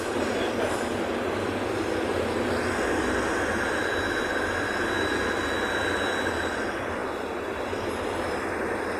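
Inside a city bus on the move: steady engine and road noise, with a faint high whine in the middle that fades out about seven seconds in.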